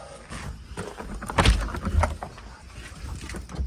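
Footsteps crunching on gravel, with a louder clunk about one and a half seconds in and another soon after as an RV basement storage compartment door is unlatched and swung open.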